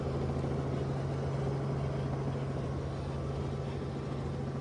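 Helicopter's engine and rotor running, a loud, steady low hum heard from inside the cabin.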